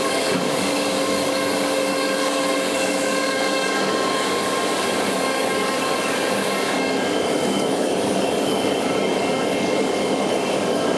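Techno CNC router's 10 HP spindle cutting melamine-faced particleboard, with the machine's 25 HP blower running: a steady, loud whine of several tones over a dense hiss.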